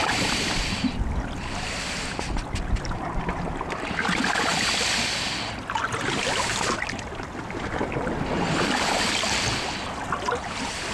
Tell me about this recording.
effect of breathing sea. small microphones placed among the stones